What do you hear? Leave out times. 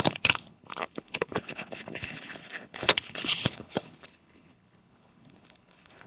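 Plastic wrapper of a Trolli Planet Gummi crinkling and crackling as it is peeled off by hand.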